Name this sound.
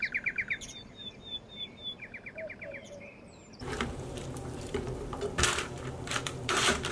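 spoon and skillet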